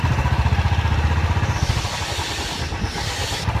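Royal Enfield Bullet Electra 350's single-cylinder engine on its stock exhaust, running under way as a steady low thump of firing pulses; the engine is new and still being run in. The thumping eases about two seconds in, with a hiss of wind, and picks back up near the end.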